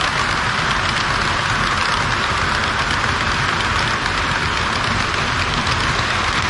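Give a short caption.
HO-scale model trains rolling over sectional track: a steady rolling hiss from a long train of tank wagons, with fine wheel clicks.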